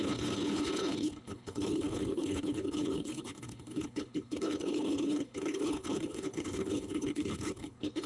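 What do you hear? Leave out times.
Hard disk drive inside a Dell Dimension 4700 desktop seeking.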